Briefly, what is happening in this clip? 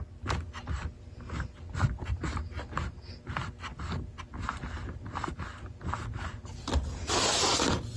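Lego overhead-cam vacuum engine running.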